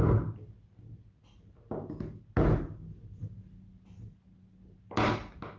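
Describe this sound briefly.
Small plastic rolling pin rolling gumpaste out thin on a plastic board.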